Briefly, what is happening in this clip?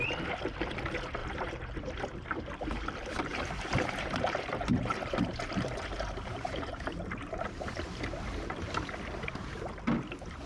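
Engine coolant, a 50/50 mix of antifreeze and deionised water, being poured into a cut-off plastic bottle that serves as a header tank on the expansion tank.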